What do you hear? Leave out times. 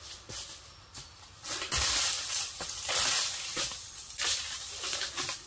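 Footsteps crunching through dry bamboo leaf litter.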